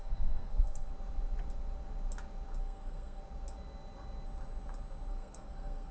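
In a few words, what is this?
computer mouse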